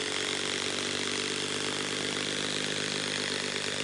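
Hilti SID 4-A22 cordless impact driver hammering steadily as it drives an 8-inch lag screw into a log round. It cuts off suddenly near the end, when the screw is driven home.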